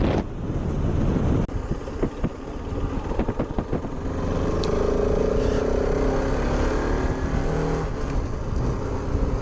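Bajaj Pulsar RS 200 motorcycle engine running under way, with wind rushing over the helmet-mounted microphone.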